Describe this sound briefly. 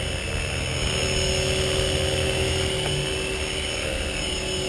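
Blade 450 electric RC helicopter running in flight: a steady motor and gear whine over a low rumble.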